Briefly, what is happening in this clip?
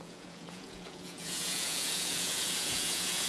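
Bacon-wrapped candy bars frying in a pan, a steady sizzle.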